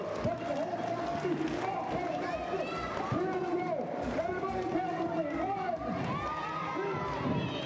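A large crowd of children shouting and cheering together, many high voices overlapping with some long held calls.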